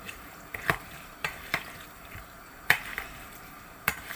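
A spoon stirring a creamy pasta salad in a large ceramic bowl, with several sharp, irregularly spaced clinks as the spoon knocks against the bowl.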